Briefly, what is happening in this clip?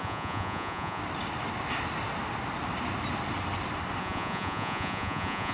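2TE116U twin-section diesel locomotive approaching, its V16 diesel engines running steadily and growing slowly louder.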